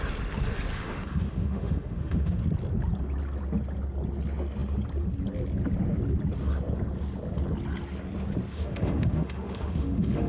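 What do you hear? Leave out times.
Wind buffeting the microphone in a steady low rumble, with water moving around a fishing kayak on the open sea.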